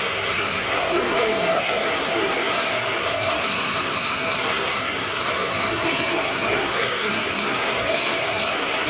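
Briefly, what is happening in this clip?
Shark DuoClean cordless stick vacuum running steadily, its motor whining as the floor head is pushed over carpet.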